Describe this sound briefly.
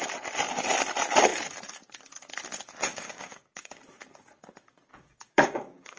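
Cardboard box being opened, with scattered short clicks and scrapes.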